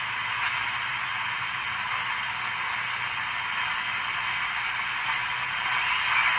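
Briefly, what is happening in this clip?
Steady static hiss from a Hallicrafters S-38 shortwave receiver's speaker as it is tuned across the 80-meter band, with no station coming through.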